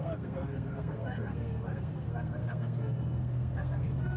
France, Perpignan, on board a bus / a bord d'un bus - On board a bus / A bord d'un bus
On board a bus at the bus stop.
Listen to the signal level rising.
At first, almost no background noise except people's conversations. Then the radio goes up as the driver switches on the ignition (+17 dB), then he turns on the air conditioning and starts driving (+6 dB).